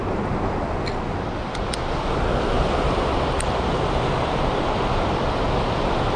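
Fast stream water rushing over rocks in shallow rapids: a steady, even rush, with a few faint ticks about one and a half and three and a half seconds in.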